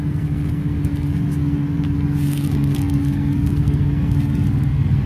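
A motor vehicle's engine running with a steady low hum, slowly growing louder.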